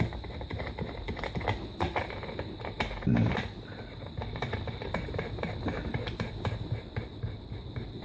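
Small metal clicks and taps as a rebuildable vape atomizer is handled and unscrewed, with one louder thump about three seconds in. A faint steady high-pitched tone sounds throughout.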